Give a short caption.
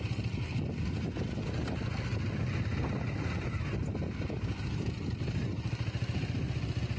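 Motorcycle engine running steadily while the bike is ridden along a dirt road, heard from on board.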